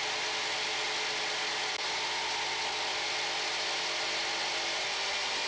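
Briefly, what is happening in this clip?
Jigsaw mounted under a wooden table, running and cutting through a wooden board with a steady motor buzz.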